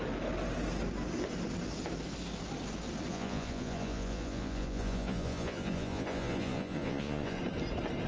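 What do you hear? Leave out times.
MBTA commuter rail train passing close by.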